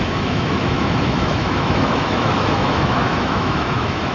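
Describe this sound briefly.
Steady road traffic noise from cars on a highway.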